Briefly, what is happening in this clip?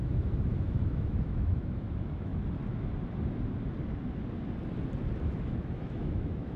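Wind buffeting the microphone in a steady low rumble, with ocean surf beneath it.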